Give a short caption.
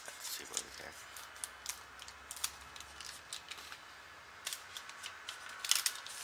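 Foil trading-card booster packs crinkling and clicking as they are handled, in scattered sharp crackles.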